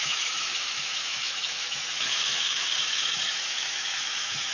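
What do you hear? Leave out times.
Raw chicken pieces sizzling as they are laid into hot sunflower oil in a frying pan.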